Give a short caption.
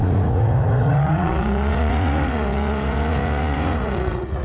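BMW M340i's B58 3.0-litre turbocharged straight-six, breathing through a Milltek downpipe and full exhaust system, pulling hard through the gears: the revs climb and drop sharply at each upshift several times.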